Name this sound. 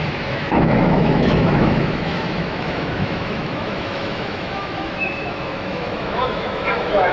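splash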